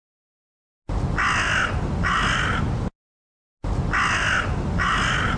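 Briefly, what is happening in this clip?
Crow cawing: two caws in quick succession.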